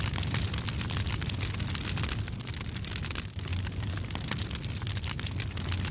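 Wildfire burning through trees: a dense, continuous crackle of pops over a steady low rumble.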